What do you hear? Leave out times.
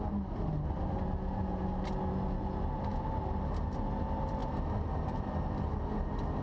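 Rally car engine heard from inside the cabin, running hard on a gravel stage; its note holds high.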